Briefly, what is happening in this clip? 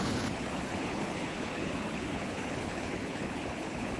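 Heavy surf breaking on a beach: a steady rushing wash of waves.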